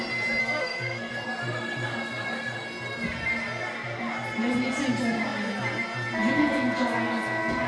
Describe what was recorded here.
Muay Thai fighting part 2 in CM Boxing Stadium